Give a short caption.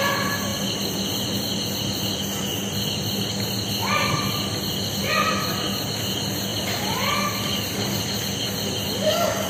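Crickets chirring steadily.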